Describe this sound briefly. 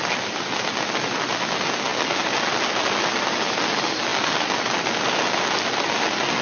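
Rain falling on a pond's water surface: a steady even hiss with a few sharper drop ticks.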